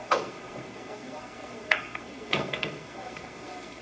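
Pool cue tip striking the cue ball with a sharp click, then about a second and a half later a single ball-on-ball click, and a quick cluster of clicks and knocks from balls striking and dropping around two and a half seconds in.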